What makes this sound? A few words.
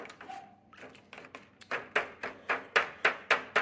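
spoon stirring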